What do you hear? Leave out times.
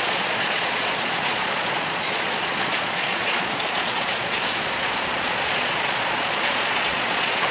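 Heavy downpour of rain mixed with small hail, a steady dense hiss of drops and pellets striking paving, water and surfaces, with fine ticks of individual hits throughout.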